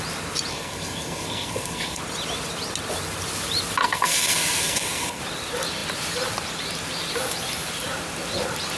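Small birds chirping over a quiet outdoor background, with a quick cluster of sharp clicks about four seconds in, the loudest sound, followed by a brief rustle.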